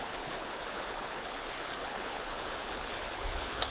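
Wind-driven waves on a large lake washing steadily, with strong wind and a single sharp click near the end.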